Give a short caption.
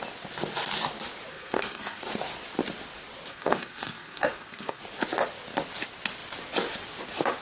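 Thin cardboard puzzle pieces being pushed, slid and tapped against a foam play mat by small hands: irregular short clicks and brief scraping rustles.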